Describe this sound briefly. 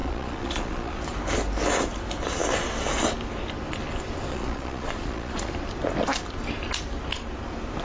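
A person biting and chewing food close to the microphone: irregular sharp mouth clicks and smacks.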